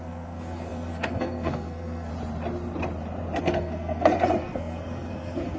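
Komatsu PC210 LC hydraulic excavator's diesel engine running steadily at idle, with faint hydraulic tones and a scatter of clicks and knocks, the loudest about four seconds in.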